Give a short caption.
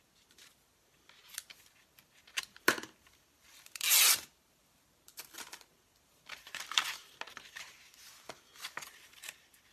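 Craft materials being handled on a work table: scattered light taps and rustles of fabric and paper.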